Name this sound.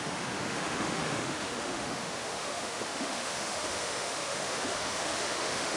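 ocean surf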